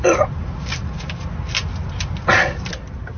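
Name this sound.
grunting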